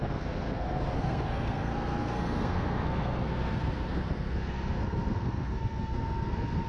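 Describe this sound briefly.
Racing kart's engine heard onboard at speed.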